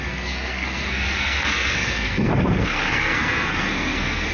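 Rummaging through a rubbish bin: plastic bags and cardboard packets rustling and shifting under the hands, with a louder rustle about halfway through and a few small knocks, over a steady low hum.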